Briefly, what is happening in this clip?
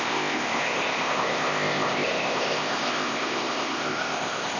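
Heavy earthmoving machinery, a wheel loader and a dump truck, with their diesel engines running in a steady drone.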